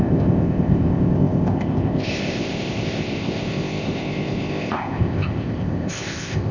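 Diesel locomotive engine running steadily with a low hum. A long hiss comes in about two seconds in, a few light ticks follow near five seconds, and a short sharp hiss sounds about six seconds in.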